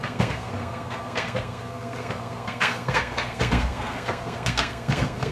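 Dogs sniffing and shuffling about close by: short noisy bursts, most of them in the second half, over a steady low hum.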